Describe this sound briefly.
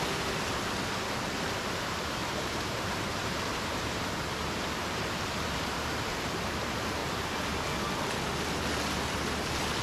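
Fast-flowing river rushing and churning over rocks and rapids, a loud, steady noise of moving water close to the microphone.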